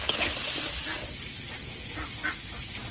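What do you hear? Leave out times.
Potatoes, onion and chilli sizzling in oil in a steel wok.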